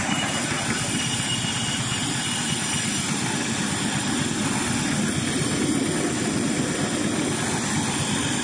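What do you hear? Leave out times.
Ride-on miniature live-steam locomotive running along its track, a steady rumble of wheels and exhaust.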